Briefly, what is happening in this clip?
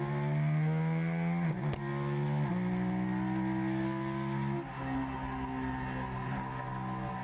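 Sport motorcycle engine under hard acceleration, its pitch climbing and dropping back with each upshift.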